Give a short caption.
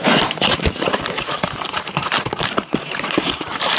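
Packaging crinkling and tearing as bathtub drain parts are unwrapped from a small cardboard box.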